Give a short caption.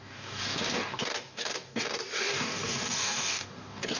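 Milwaukee cordless ratchet whirring in a series of short bursts.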